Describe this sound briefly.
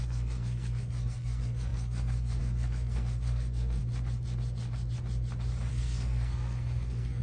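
Gloved hands scrubbing shampoo lather through wet, coily hair.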